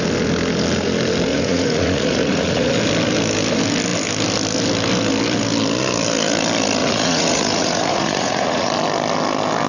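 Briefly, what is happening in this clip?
Racing ketinting canoes' small 6–7 hp outboard engines running flat out in a steady, loud buzz.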